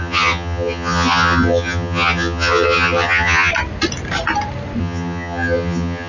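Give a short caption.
Computer keyboard typing in short flurries of key clicks.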